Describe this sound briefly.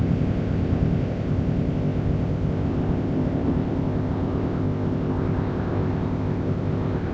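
Ocean surf breaking on the shore and rocks: a steady, heavy rush of water with wind on the microphone.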